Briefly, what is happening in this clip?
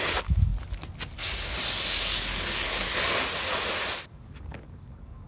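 Garden-hose spray nozzle hissing as its jet rinses degreaser off a bike cassette and splashes into a plastic tub.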